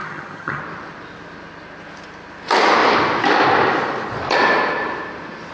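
Tennis ball bounced twice softly on the clay before the serve, then three loud racket strikes roughly a second apart as the rally begins, each ringing out with the echo of the indoor hall.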